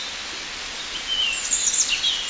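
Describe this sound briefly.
Birds singing: a mix of short chirps, quick falling whistles and fast trills from several birds, over a faint hiss of outdoor background noise.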